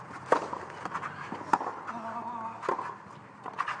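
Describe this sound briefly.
Court ambience between points in an outdoor clay-court tennis match: faint voices from the stands and scattered sharp knocks and taps at irregular spacing.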